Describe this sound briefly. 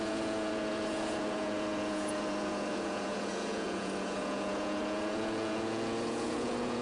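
Engine of a vehicle heard from inside while it drives.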